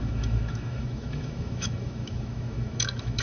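Light metallic clicks and ticks of a small T7 screwdriver and tiny screws being worked into the side of a laptop solid state drive, sparse at first and coming thick and fast from about two and a half seconds in, over a low steady hum.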